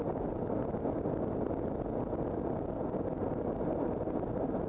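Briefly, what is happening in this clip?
Steady, loud engine and airflow drone inside the cargo cabin of a military transport aircraft in flight.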